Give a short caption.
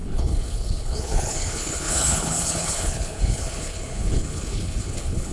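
Twin 64 mm electric ducted fans of a radio-controlled F-15 model jet whining as it makes a low pass.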